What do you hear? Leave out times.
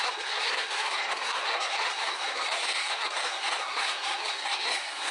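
Mine-train roller coaster running along its track, heard from a seat in one of its cars: a loud, steady rattle and clatter of the cars on the rails.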